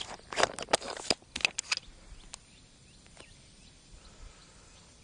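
Footsteps and scuffs on a concrete road, a quick run of sharp steps in the first two seconds that then thins out. Faint bird chirps sound in the background.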